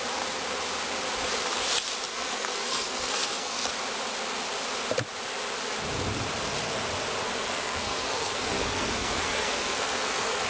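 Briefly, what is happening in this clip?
A honeybee swarm buzzing steadily, the dense hum of many bees just shaken into a hive box.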